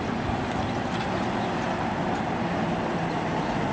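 High-deck coach bus driving past, its engine and tyre noise loud and steady.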